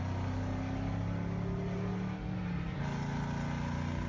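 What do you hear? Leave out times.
Car engines accelerating hard on a highway during a roll race, heard from inside a following car: the engine note climbs in long rising sweeps.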